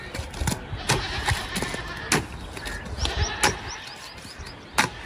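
Irregular sharp knocks of a hoe chopping into and turning wet brick clay. About three seconds in, a bird chirps a quick run of short rising notes, with animal bleating in the background.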